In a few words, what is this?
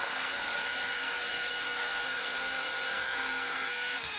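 chainsaw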